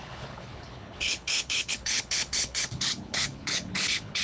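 Aerosol lubricant spray can fired in a quick series of short hissing squirts, about four a second, starting a little over half a second in, onto the front suspension bolts.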